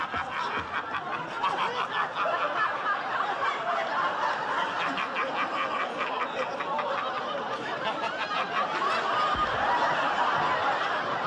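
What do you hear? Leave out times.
A large audience laughing, one long, steady wave of laughter that fills the pause in a roast joke.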